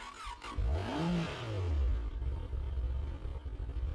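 An engine revs once, its pitch rising and falling about a second in, then drops and settles to a steady low idle.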